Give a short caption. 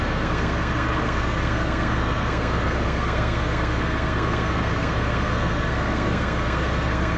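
Valtra tractor's diesel engine idling steadily, a constant low drone.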